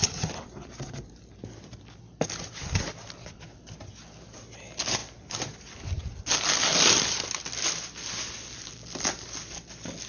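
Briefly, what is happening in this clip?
A cardboard shipping box being opened by hand: packing tape ripping and cardboard flaps knocking, in scattered sharp bursts.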